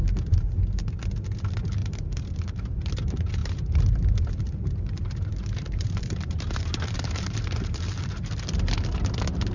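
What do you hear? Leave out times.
Inside a moving car in heavy rain: the steady low rumble of the car and its tyres on the wet road, with scattered clicks of raindrops hitting the windscreen.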